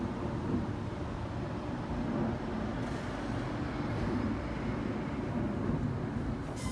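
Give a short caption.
NJ Transit Comet passenger coaches rolling past as the train pulls out of the station, with a steady rumble of wheels on rail.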